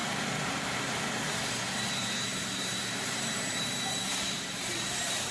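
Large industrial circular saw running at speed and cutting into the plastic case of a lead-acid battery fed against the blade. The sound is a loud, steady rushing noise with a high whine and a low motor hum underneath.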